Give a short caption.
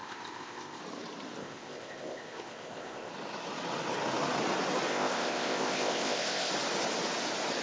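Gauge one model train running past on the track.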